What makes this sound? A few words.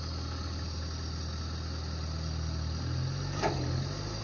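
car engine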